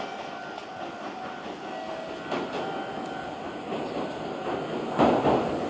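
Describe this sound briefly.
A Meitetsu 1200 series electric train pulls into a station and brakes to a stop.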